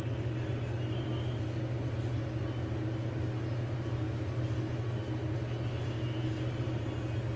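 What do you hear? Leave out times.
Steady low hum over constant background noise, with no distinct events.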